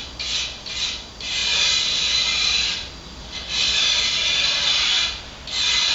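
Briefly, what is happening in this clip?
A blade scraping baked-on gunk off a gas grill's glass panel, in repeated rasping strokes with short pauses between them.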